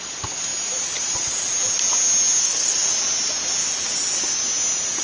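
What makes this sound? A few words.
insect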